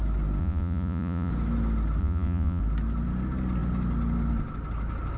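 2003 Pierce Dash fire truck's diesel engine running steadily.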